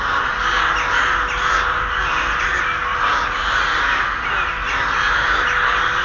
Utena, Lithuania, crows colony
Recorded with ambisonic (ambeo) microphones, so the best listening results will be with headphones.
Utenos rajono savivaldybė, Utenos apskritis, Lietuva, 24 March